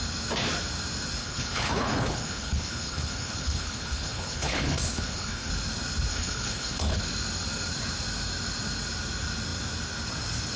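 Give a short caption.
Kitchen handling sounds: about five separate knocks and clatters of cupboards and cookware being moved.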